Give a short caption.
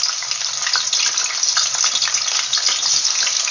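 Marinated fish heads frying in hot mustard oil in a steel karahi: a steady sizzle full of small crackles as the pieces are added one by one.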